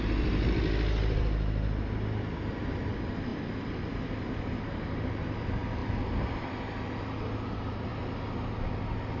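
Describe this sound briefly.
A motor vehicle's engine running steadily.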